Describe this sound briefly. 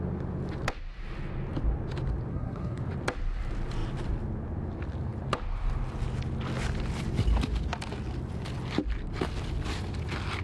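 Hatchet chopping firewood on a wooden stump.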